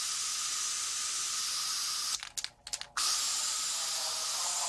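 Steady hiss, broken by a few brief dropouts about two and a half seconds in.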